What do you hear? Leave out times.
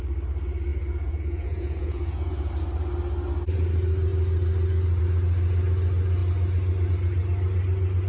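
Amtrak train of Amfleet passenger cars rolling past the platform.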